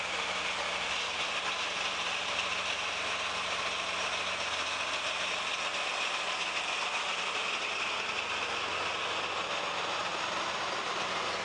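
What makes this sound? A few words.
diesel locomotive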